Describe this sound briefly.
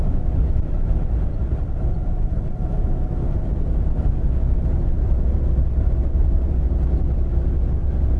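Semi truck cruising on the highway, heard from inside the cab: a steady low rumble of diesel engine and road noise with a drone of engine tones.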